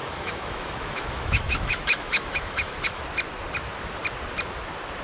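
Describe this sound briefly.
Great spotted woodpeckers calling: runs of short, sharp, high-pitched notes in quick succession, coming in three bursts.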